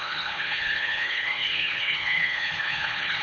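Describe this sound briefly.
Small electric motors and coaxial rotors of a toy RC helicopter whirring with a steady high hiss.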